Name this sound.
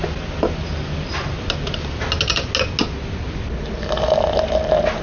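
pouring coffee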